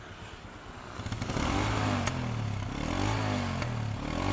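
TVS Apache RTR 160 2V's single-cylinder engine running through its stock exhaust. It idles quietly at first; from about a second in the throttle is blipped, and the revs climb and drop back a few times, loudest near the end.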